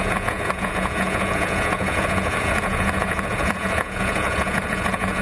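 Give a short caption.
Supercharged big-block Chevrolet V8 of an alcohol-burning rear-engine dragster running steadily at low revs, near idle, while the car rolls slowly along.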